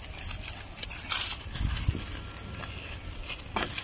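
Goats grazing close by: soft scattered clicks and rustles in the grass, with no bleating. A high, repeating chirp runs in the background, and there is a brief low rumble about halfway through.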